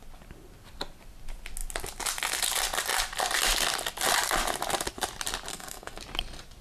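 Foil wrapper of an Upper Deck Ice hockey card pack crinkling and tearing as it is ripped open, a dense run of crackles strongest between about one and a half and four and a half seconds in.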